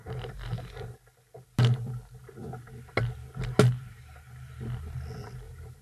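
Small sailing dinghy under way: water against the hull and a low, uneven rumble through the boat, with three sharp knocks about one and a half, three, and three and a half seconds in.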